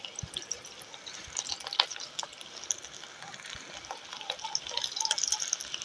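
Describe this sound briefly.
Potato samosa rolls deep-frying in hot cooking oil in a wok.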